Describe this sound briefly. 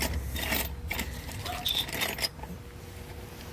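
Small metal machinist tools (dial indicators, gauges and the like) clinking and clicking as they are handled, picked up and set down on a table, in a scattered series of sharp clicks.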